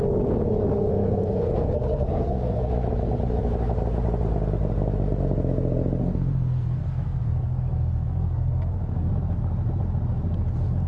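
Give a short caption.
Boat outboard motor running as the boat moves off. It comes in suddenly.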